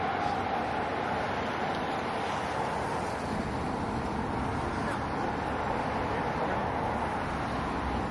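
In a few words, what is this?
diesel locomotive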